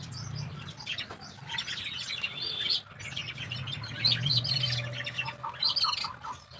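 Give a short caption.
Birds chirping.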